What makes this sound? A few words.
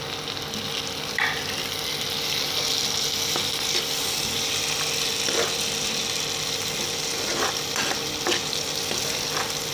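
frying food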